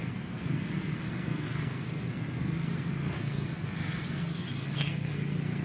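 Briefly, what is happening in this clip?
A small engine running steadily with a low hum.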